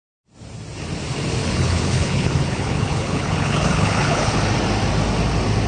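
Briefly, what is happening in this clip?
Road traffic on a busy city street.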